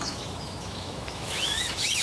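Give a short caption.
Steady low outdoor background noise.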